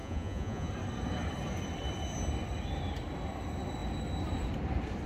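Articulated low-floor tram rolling past at close range: a steady rumble of wheels on the rails, with a few faint, thin, high whining tones over it.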